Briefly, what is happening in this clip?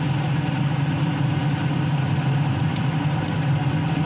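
A kitchen fan running with a steady low hum, over frying in a nonstick pan. A few light ticks come from a nylon spatula turning fish balls and fish cakes against the pan.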